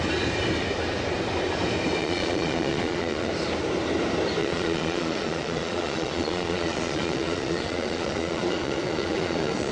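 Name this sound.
passenger train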